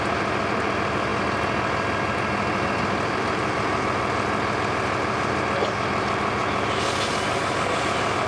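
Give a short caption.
Fire engine running with a steady engine drone at a fire scene.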